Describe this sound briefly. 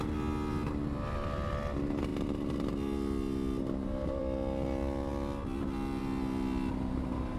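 Straight-piped 2019 Yamaha R3's 321 cc parallel-twin engine running under way, exhaust open after the headers and mid pipe with no muffler, its pitch rising and dropping several times with throttle and gear changes.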